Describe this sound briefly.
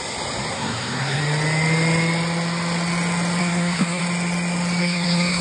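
DeWalt random orbital sander sanding EVA foam: a steady hiss.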